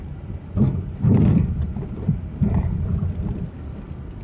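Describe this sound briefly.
Steady low engine and road rumble inside a moving car's cabin.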